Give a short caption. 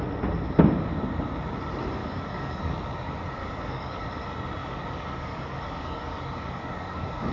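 Aerial fireworks shells bursting at a distance.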